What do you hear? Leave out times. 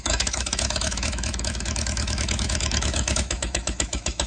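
International Harvester TD-9 crawler dozer's engine running while the machine stands still.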